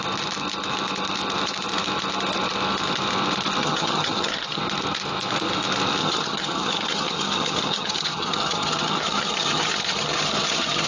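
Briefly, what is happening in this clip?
Forge fire under a blower's air blast: a steady hum with fast, dense crackling and clicking.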